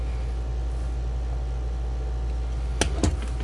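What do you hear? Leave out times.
Light clicks and knocks of a small circuit board and its wire leads being handled on a wooden bench while the transformer leads are fitted to its input terminals.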